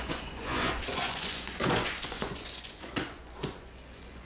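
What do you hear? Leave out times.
Knife cutting a 15 mm strap along a steel-reinforced cardboard guide on a wooden workbench, with scrapes, taps and rustles of the strip being handled.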